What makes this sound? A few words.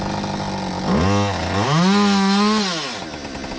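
chainsaw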